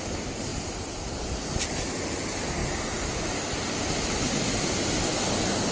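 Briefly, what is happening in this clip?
Ocean surf breaking and washing up the beach: a steady rushing wash that swells and eases, with some wind rumble on the microphone.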